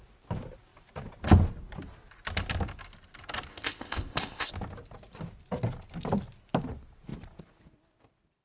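Footsteps on wooden porch steps, one heavy thump the loudest, then keys jangling and clicking in a door lock as the front door is locked, then a few footsteps back down the steps; everything stops about a second before the end.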